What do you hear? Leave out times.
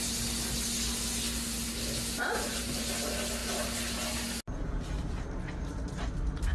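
A dog whining in a quick run of short, wavering cries, over a steady low hum.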